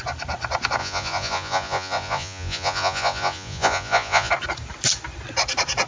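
Scratching the coating off an instant lottery scratch ticket with a flat metal tool held in the fingers: rapid short strokes, several a second, with brief pauses and one sharper scrape about five seconds in.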